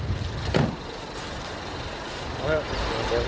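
Outdoor vehicle rumble by parked cars, with a single sharp knock about half a second in. Brief voices come near the end.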